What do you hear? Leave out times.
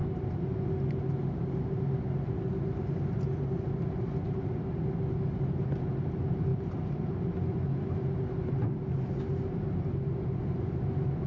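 Airbus A330-300's Rolls-Royce Trent 700 engines at taxi idle, heard inside the cabin as a steady drone with a constant hum and a few faint ticks.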